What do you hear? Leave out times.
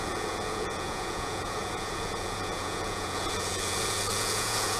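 Turbocharged Mk1 Mazda MX-5 four-cylinder engine with a TD04 turbo running, heard loud and close from inside the engine bay, with a heavy rushing hiss over the engine note.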